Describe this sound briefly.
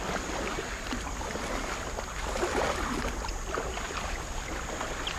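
Water sloshing and splashing as a mating pair of crocodiles moves in shallow water.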